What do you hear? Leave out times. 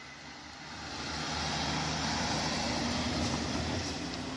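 Ambulance two-tone siren alternating high and low.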